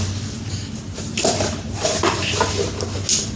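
Pen drawing on a cardboard box: a few short, faint scratching strokes over a low steady hum.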